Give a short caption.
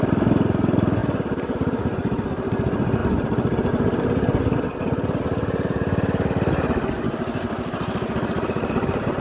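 Motorcycle engine running as the bike rides along a dirt track.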